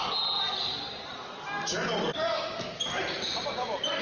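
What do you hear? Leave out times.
Basketball bouncing on a hardwood gym floor during play, amid indistinct voices of players and spectators, echoing in a large gymnasium.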